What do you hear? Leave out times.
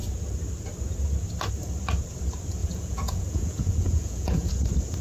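Burning wood log crackling faintly: scattered sharp pops and snaps at irregular intervals.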